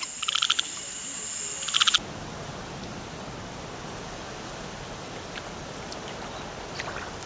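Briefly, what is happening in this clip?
A boat's motor runs steadily with a low hum as the boat moves along the water.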